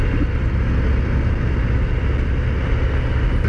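Harley-Davidson FXDR 114's Milwaukee-Eight V-twin running steadily as the motorcycle cruises along, with wind noise over the handlebar-mounted camera.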